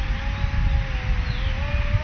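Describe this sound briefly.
Powered platform trolley driving over a dirt track.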